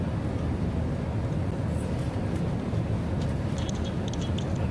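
Steady low rumble of an airliner cabin in flight, the noise of the engines and the air rushing past the fuselage. Light clicking or rattling comes twice, near the start and about three and a half seconds in.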